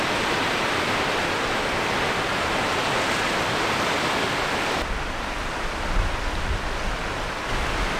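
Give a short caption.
Steady rushing of a mountain river's fast water.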